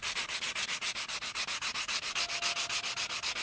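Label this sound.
sandpaper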